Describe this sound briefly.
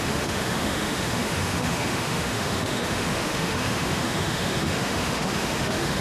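Shifen Waterfall, a broad curtain of water, falling into its plunge pool: a steady, loud rush of falling water that does not change.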